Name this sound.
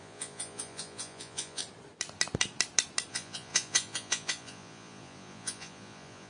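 spoon and bowl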